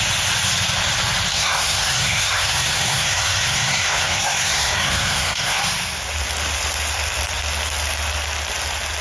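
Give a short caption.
Pork, okra and vegetables sizzling in a cast-iron pot over a campfire, with a metal spoon scraping and clicking against the pot as the food is stirred.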